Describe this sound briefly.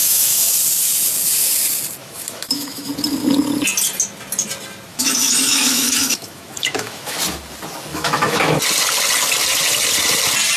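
Water pouring and running in several short stretches, with knocks and handling noises between them.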